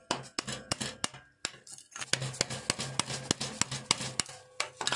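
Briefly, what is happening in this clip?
A sharpened blade shaving a wooden block clamped in a vise, a quick run of short scraping strokes with a couple of brief pauses.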